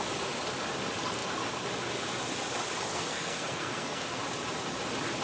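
Steady, even hiss of outdoor background noise, with no distinct clicks or knocks standing out.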